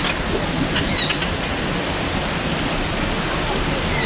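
Birds giving short, high, falling calls a few times: near the start, about a second in, and again near the end. Under them runs a steady rush of flowing water.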